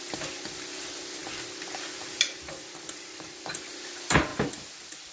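A fork stirs and scrapes scrambled eggs in a stainless steel frying pan, with light metal clicks over a steady frying sizzle. Two loud knocks of metal on metal come close together about four seconds in.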